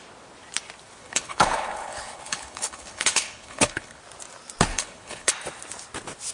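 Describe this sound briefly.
An axe splitting firewood on a chopping block.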